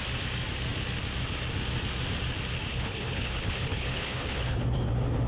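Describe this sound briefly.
Workshop power tool running: a steady high-pitched grinding hiss with a faint wavering whine.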